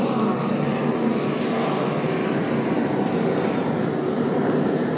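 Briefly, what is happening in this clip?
Powerboat engine running steadily at cruising speed, a loud even drone, under a rushing hiss of water and wind.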